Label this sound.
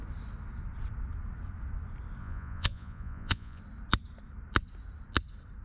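rock hammer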